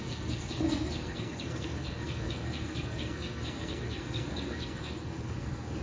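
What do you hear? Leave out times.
Outdoor animal chirping.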